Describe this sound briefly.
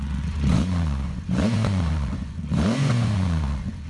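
2021 Triumph Rocket 3's 2,458 cc inline three-cylinder engine blipped repeatedly from idle, each rev rising and falling quickly.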